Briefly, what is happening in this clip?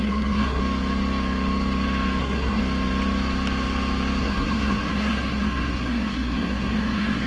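ATV engine running steadily at trail-riding speed.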